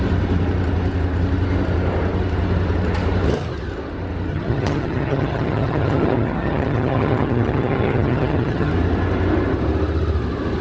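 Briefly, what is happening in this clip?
Honda VFR800's V4 engine starting up and settling into a steady idle, the restored bike running after years of lying dormant.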